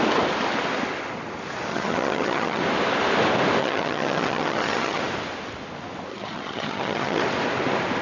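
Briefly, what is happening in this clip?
Small ocean waves breaking and washing up a sandy beach.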